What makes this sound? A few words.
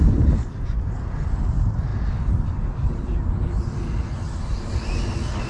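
dog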